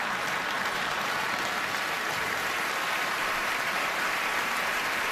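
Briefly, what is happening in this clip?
A large theatre audience applauding, a dense, steady clapping that holds at an even level.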